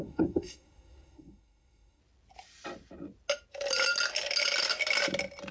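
Ice cubes tipped into a tall drinking glass, clattering and clinking against the glass for about two seconds, beginning about three and a half seconds in. Three short knocks of the glass being handled come near the start.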